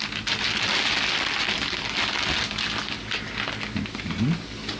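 Foil insulation liner and plastic packaging crinkling and rustling as they are handled, loudest about a second in, with many small crackles.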